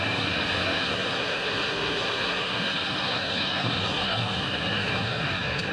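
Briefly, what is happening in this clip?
John Deere 8360RT rubber-tracked tractor working hard, pulling an eight-furrow Gregoire Besson plough through heavy land.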